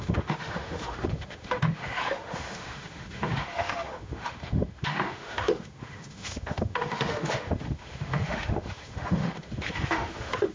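Long metal spatula stirring a large metal cooking pot of wet vegetable masala, with irregular scrapes and clanks of metal against the pot.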